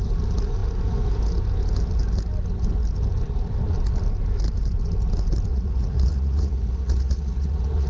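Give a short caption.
Wind rushing over the microphone of a GoPro on a bicycle racing at speed, a loud, steady low rumble scattered with short ticks and clicks.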